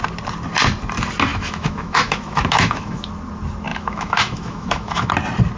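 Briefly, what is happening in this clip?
Plastic snap-fit clips of a tablet's back cover clicking and snapping loose as it is pried open with a plastic opening pick: irregular sharp clicks, in flurries with quieter pauses between.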